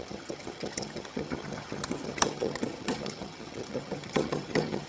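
Young porcupine gnawing and chewing a small pumpkin: a faint, quick, irregular run of small crunching clicks as its teeth bite into the rind.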